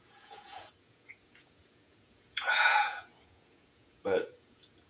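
A man sips coffee from a mug with a faint slurp about half a second in, then gives a short breathy vocal sound, like a hiccup or an exhale, near the middle. A brief knock follows as the mug is set down on the table.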